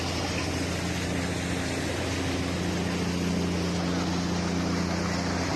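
A boat engine running steadily, with water splashing and churning as giant groupers thrash in the pen being scooped out.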